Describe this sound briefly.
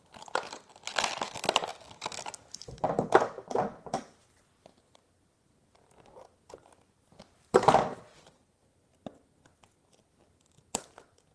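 Clear plastic blister packaging of a toy booster pack being pried and peeled off its cardboard backing card, crinkling and crackling in irregular bursts.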